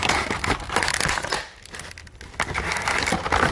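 Hard plastic blister packaging being pried and torn open, crackling and crinkling in irregular snaps, with a short pause about halfway.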